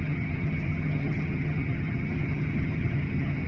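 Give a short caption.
Automatic tunnel car wash heard from inside the car: a steady low machinery hum under water spray and cloth wash strips brushing and slapping over the body and glass.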